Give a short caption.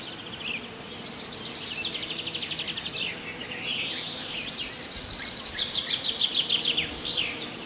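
Songbirds singing with repeated chirps and fast trills, over a faint low steady buzz of insects.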